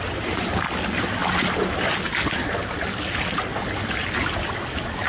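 Creek water rushing steadily through a sluice box, with light splashing.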